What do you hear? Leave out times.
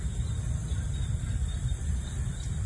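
Outdoor farm ambience: a steady low rumble of wind on the microphone under a constant high-pitched insect drone, with a few faint animal calls.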